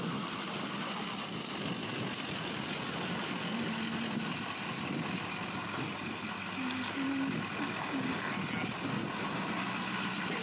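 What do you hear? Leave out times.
Pickup truck engine idling.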